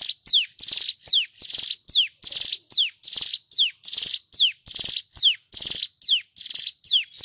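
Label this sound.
prinia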